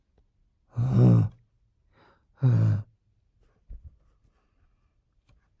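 A man's two drawn-out wordless vocal sounds, like sighs or a long 'ohh', each falling in pitch, about a second and a half apart, followed by a few faint handling clicks.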